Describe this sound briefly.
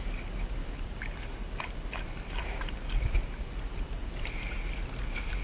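Small water sounds around a plastic kayak hull: light sloshing and dripping.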